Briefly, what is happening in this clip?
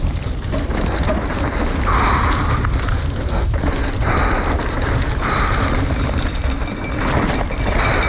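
Mountain bike descending a rough dirt trail at race speed: wind rumbling on the bike-mounted camera's microphone over tyre and trail noise, with frequent knocks and rattles from the bike over bumps and several short bursts of a brighter buzzing rattle.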